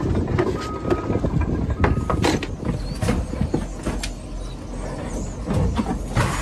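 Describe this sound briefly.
Junk being unloaded from the back of a box truck: plastic-wrapped mattresses and furniture dragged across the metal floor and thrown out, with repeated thuds, knocks and crackling plastic.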